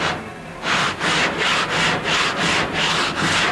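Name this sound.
sanding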